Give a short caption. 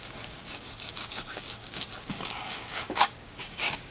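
Knife scraping and slicing partly frozen venison off a deer's shoulder blade: a faint steady rasp.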